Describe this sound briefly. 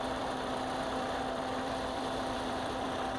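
Maruti Swift petrol engine idling steadily.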